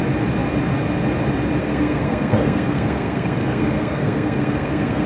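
Steady hum and hiss of a ventilation fan running in the background, with one faint short sound about two seconds in.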